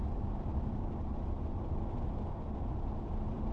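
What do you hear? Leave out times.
Chevrolet Camaro ZL1 1LE's supercharged 6.2-litre V8 running at track speed under heavy wind and road rumble.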